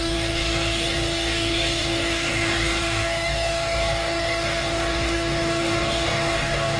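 Henseleit rigid-rotor radio-controlled model helicopter lifting off and flying low, its motor and rotor giving a loud, steady whine at an even pitch, with fainter higher tones gliding slightly as it moves away.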